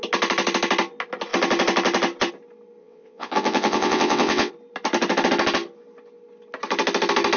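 Claw hammer striking nails into a particleboard filler strip under a laminate countertop, in five quick runs of rapid blows.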